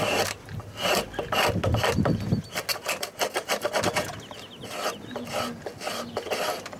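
Spokeshave cutting shavings off a wooden post in repeated scraping strokes, refining a surface roughed out with a draw knife. A few longer strokes come first, then a quick run of short strokes midway, then lighter ones.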